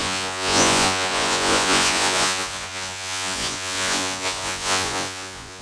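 Bubble wrap and plastic sheeting being pulled off and crumpled by hand, a dense crinkling rustle. It thins out after about three seconds into a few scattered crackles.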